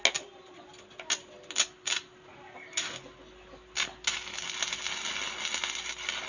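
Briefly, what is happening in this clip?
Arc of a homemade stick welder built from a salvaged amplifier transformer.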